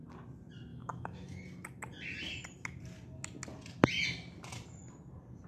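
Short bird squawks and chirps, with several sharp clicks; the loudest click comes about four seconds in.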